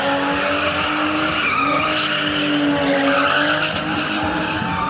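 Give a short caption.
A BMW spinning in tight circles: the engine is held at high revs while the rear tyres squeal and slide continuously. The revs dip briefly and climb again a few times.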